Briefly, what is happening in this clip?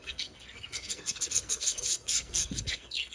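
A flock of budgerigars chirping and chattering, with wings fluttering now and then.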